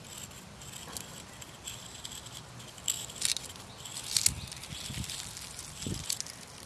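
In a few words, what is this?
chalk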